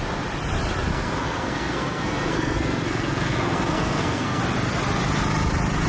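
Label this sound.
vehicle engine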